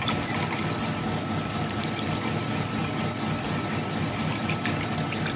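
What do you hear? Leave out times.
Wire whisk beating eggs into a liquid mixture in a glass bowl: rapid, high-pitched clicking and swishing of the wires against the glass, with two short pauses.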